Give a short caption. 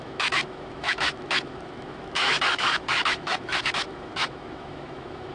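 A drum sander runs with a steady hum. A laminated wooden kayak paddle blade is pressed by hand against the spinning sandpaper drum in quick repeated touches, giving clusters of short, harsh rasps.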